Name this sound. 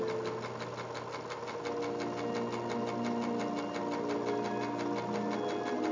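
film projector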